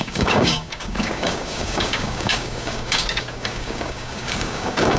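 Clothes being pulled from a closet and handled: cloth rustling with irregular knocks and scrapes, loudest in the first second and again near the end.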